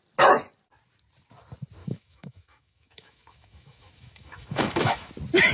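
A bulldog barks once, short and loud, about half a second in. After that there are fainter scattered sounds, then a louder mixed noise near the end.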